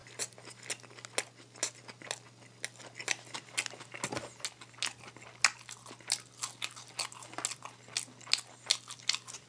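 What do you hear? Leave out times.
Close-miked biting and chewing of crispy fast food.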